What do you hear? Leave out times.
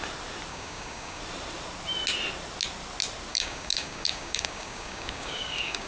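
Sharp, dry clicks as an antler tine pops small flakes off the edge of a stone arrowhead.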